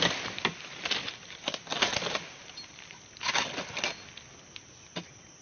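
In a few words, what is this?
palm harvesting chisel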